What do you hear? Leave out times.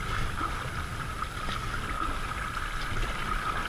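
A kayak paddled down a river: steady rush and splash of water around the hull and paddle blades.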